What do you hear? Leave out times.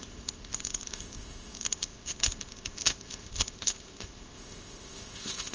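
Metal handles of a balisong-style folding tool clicking and clacking as it is swung open and shut by hand: clusters of sharp clicks.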